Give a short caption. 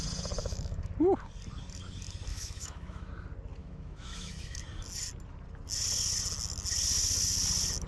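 Spinning reel being wound in, its retrieve heard as stretches of high whirring hiss, over a steady low hum.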